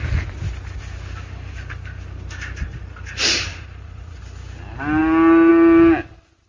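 One moo from cattle, a steady, fairly high-pitched call lasting a little over a second near the end, over a low steady rumble.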